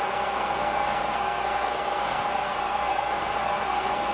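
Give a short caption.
Variable-speed Bridgeport Series 1 knee milling machine switched on.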